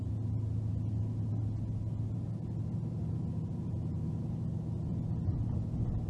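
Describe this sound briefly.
Car driving along a road: a steady low engine and tyre rumble with a constant low hum.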